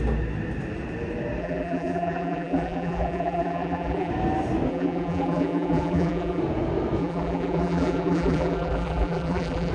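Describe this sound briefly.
Yokohama Municipal Subway 3000S train with Mitsubishi IGBT-VVVF traction control, heard from inside the car as it pulls away from a station.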